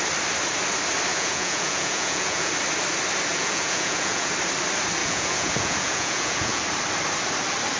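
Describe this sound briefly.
Waterfall pouring into a rocky pool, a steady, unbroken rush of falling and churning water.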